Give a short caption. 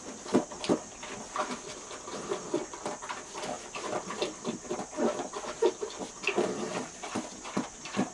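Young piglets grunting and snuffling in wood-shaving bedding: many short, irregular grunts and rustles over a steady high chirring of insects.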